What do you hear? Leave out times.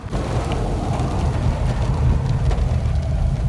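Heavy rain falling on a car's windscreen and body, a steady hiss over a low rumble.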